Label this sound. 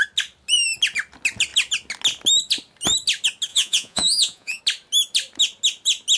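chirping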